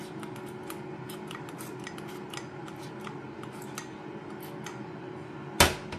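Hand-pumped oil sprayer being worked over a plate of raw potato sticks: a run of short clicks and brief spritzes, coating the potatoes with a thin mist of oil before air-frying. About five and a half seconds in there is a single loud knock of something set down hard. A steady low hum runs underneath.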